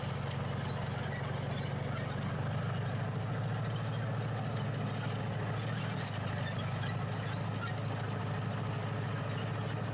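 Engine of a German Panzerkampfwagen tank running at low speed, a deep steady rumble whose pulsing beat becomes more even and distinct about two and a half seconds in.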